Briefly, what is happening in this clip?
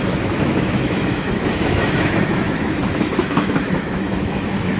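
Freight train cars rolling past at close range: a steady, loud rumble of steel wheels on rail.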